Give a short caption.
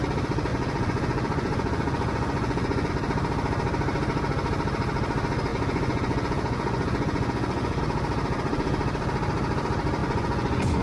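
Kart engines idling on the starting grid, heard faintly and muffled as a steady low hum.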